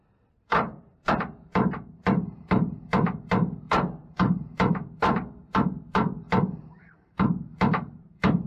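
Hammer blows on the eyelet of a new Bilstein 5100 rear shock absorber, driving it onto its mounting stud. After a second's pause come steady strikes at about two a second, each with a short ring, with a brief break near the end.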